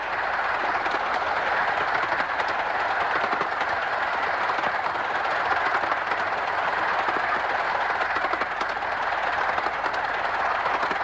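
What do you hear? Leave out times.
15-inch gauge steam locomotive No.5, Hercules, of the Romney, Hythe & Dymchurch Railway running steadily along the line. Its exhaust and wheels on the rails blend into an even, continuous rush with no clear beat.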